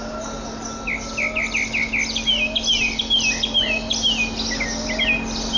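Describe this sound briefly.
Many birds chirping and trilling over a steady low hum.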